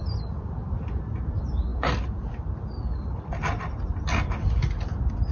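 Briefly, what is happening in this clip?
Small birds chirping in short sweeping calls, on and off throughout. A few sharp clicks and taps of hands handling the model plane and fuel syringe stand out.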